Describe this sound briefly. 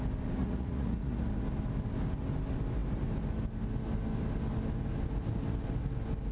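Turbocharged 2.0-litre four-cylinder engine of a VW Beetle 2.0 TSI under full-throttle acceleration, heard from inside the cabin.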